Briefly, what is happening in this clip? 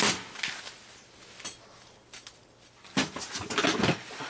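Irregular clattering and knocking of hard objects being handled and set down, about a dozen sharp knocks spread out with quieter rustling between them.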